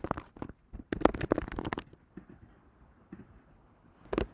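Keys typed on a computer keyboard in two quick runs of clicks over the first two seconds, then a few faint ticks and a single louder click near the end.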